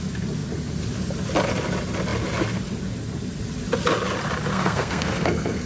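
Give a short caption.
Cooked fries tipped from a stainless steel bowl into cardboard fry boxes: light rattling and paper rustling in several short clusters, over a steady low hum of kitchen equipment.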